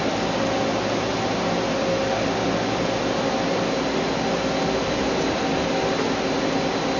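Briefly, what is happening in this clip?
Doosan PUMA TT1800SY twin-spindle CNC turning center running: a steady mechanical hum with several constant tones over an even hiss.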